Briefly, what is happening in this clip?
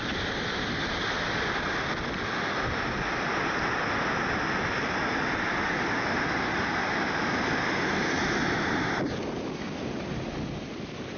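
Ocean surf breaking on a sandy beach, a steady rushing noise, with wind on the microphone.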